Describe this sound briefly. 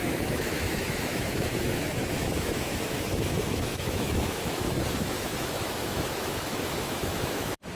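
Waterfall rushing, a steady loud roar of falling water.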